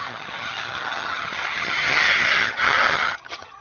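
Electric motors and geared drivetrains of radio-controlled rock crawlers whining as they climb over rocks, the pitch wavering with the throttle. The sound is loudest about two to three seconds in, then drops off suddenly.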